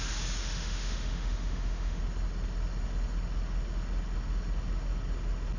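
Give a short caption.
Semi truck's diesel engine running steadily with a deep rumble and a hiss of air over it.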